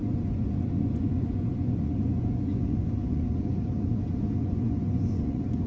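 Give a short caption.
Cabin noise of a jet airliner taxiing, heard from a window seat over the wing: a steady low rumble from the engines and the rolling aircraft, with a faint constant hum above it.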